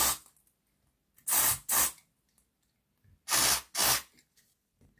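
Aerosol spray can with a straw nozzle giving short hissing bursts in quick pairs, about every two seconds, to flush dirt out of a model locomotive's chassis.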